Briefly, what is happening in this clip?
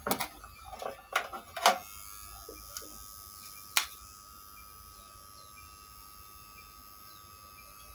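Clicks and knocks of hands handling a plastic speaker cabinet and pressing its buttons.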